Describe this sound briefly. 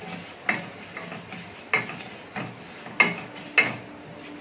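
Wooden spatula stirring and scraping fine wheat dalia as it roasts in ghee in a kadai.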